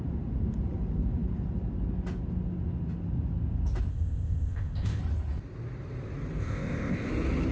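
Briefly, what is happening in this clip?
A bus's engine and road noise heard from inside the passenger cabin: a steady low rumble with occasional clicks and rattles.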